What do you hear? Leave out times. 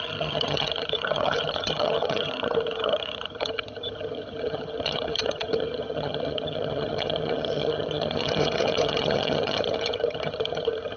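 A bike ridden over a rough dirt trail: frequent knocks and rattles as it jolts over the ground, over a steady hum.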